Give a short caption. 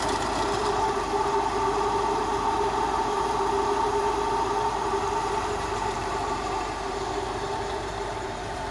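Massey Ferguson 385 tractor's four-cylinder diesel engine running steadily under load as it pulls a maize planter, slowly fading as the tractor moves away.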